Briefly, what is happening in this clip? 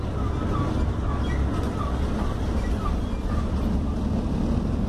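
Steady engine and road rumble inside a moving Mercedes-Benz OF-1721L city bus, with rattles and a small repeating squeak from the body.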